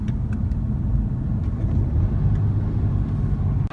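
Low, steady rumble of a car driving, heard from inside the cabin, with a few faint clicks in the first second. It cuts off suddenly just before the end.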